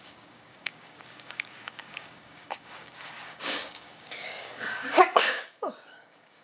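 A three-week-old baby sneezing: a short noisy burst about three and a half seconds in, then the loudest sneeze about a second later, with small clicks and rustles before.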